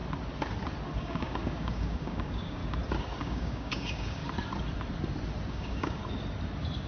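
Scattered light knocks of a tennis ball on a hard court over a steady low background rumble, then a sharp crack of a racket striking the ball on a serve near the end, the loudest sound.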